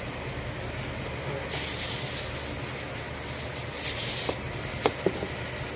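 Rustling and a few sharp clicks from a replacement HEPA filter being handled and pulled by its tab in an air purifier's filter compartment, over a steady low hum. Two brief rustles come early and midway, and three clicks near the end.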